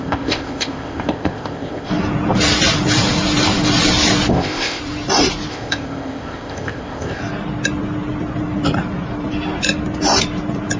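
Chopsticks clicking and scraping against a ceramic plate in scattered, separate clinks, with chewing in between and a steady low hum underneath.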